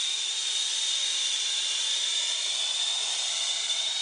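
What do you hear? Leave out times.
Lit brazing torch burning with a steady hissing rush and a constant high whistle.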